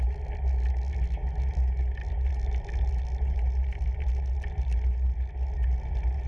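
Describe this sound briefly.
Fat-tire bike riding over packed snow, heard through a handlebar-mounted camera: a loud, steady low rumble from the tires and bike, with small ticks and clicks throughout.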